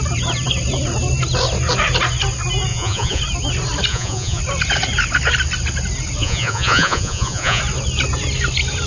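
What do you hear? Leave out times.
A large mixed flock of free-range chickens clucking and calling while foraging: many short scattered clucks, with a few longer drawn-out calls now and then, over a steady background hum.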